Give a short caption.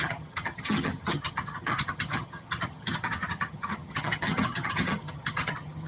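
Domestic cat chattering at birds through a window: a rapid, uneven run of clicking chatter that comes and goes in spurts.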